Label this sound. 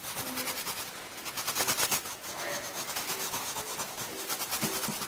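pencil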